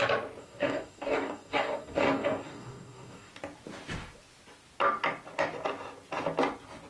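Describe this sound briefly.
Black iron pipe fittings and wooden shelf boards knocking and clinking as they are handled and fitted together.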